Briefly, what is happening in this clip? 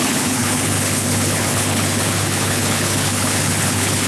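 Tractor-driven Reinforce multi-crop thresher running steadily while threshing soybean: a constant low engine hum under the steady whir of the threshing drum and fan.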